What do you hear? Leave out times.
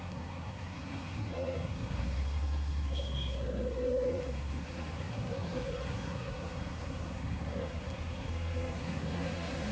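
Volvo crawler excavator's diesel engine running under load as it digs, swings and dumps gravel, with a steady whine over the rumble.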